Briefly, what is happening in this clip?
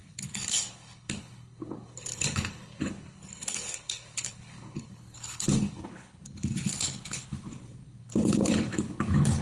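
Safety-wire twisting pliers being pulled out along their spiral rod again and again, the spinning jaws twisting the safety wire. Each pull is a short burst of metallic clicks and rattling, about ten in all at uneven intervals.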